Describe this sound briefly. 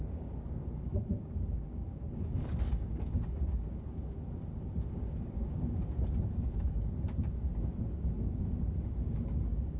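Mercedes-Benz Actros truck cruising at motorway speed, heard inside the cab: a steady low rumble of engine and road noise, with a few brief clicks.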